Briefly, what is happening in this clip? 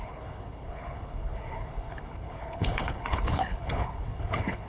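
Scattered wooden knocks and clatter as split firewood and wooden pallets are handled and set down.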